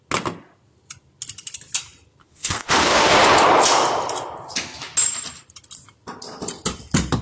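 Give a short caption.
Clicks and small knocks of a pistol being handled.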